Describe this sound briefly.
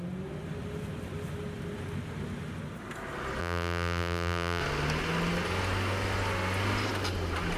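Off-road 4x4 engine revving, its pitch rising and falling, during a strap recovery of a vehicle stuck in a muddy water-filled rut.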